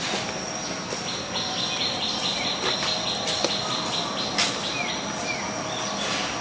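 Outdoor insect and bird ambience: a steady high insect tone, a rapid pulsed trill for about three seconds, and two short falling bird chirps past the middle, with scattered faint ticks and rustles.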